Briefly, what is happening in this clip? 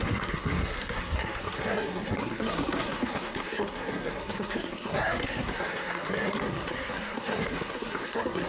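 Mountain bike descending rough dirt and rock trail: wind buffeting the microphone over a steady rumble of tyres on the ground, with frequent knocks and rattles from the bike as it hits roots and rocks.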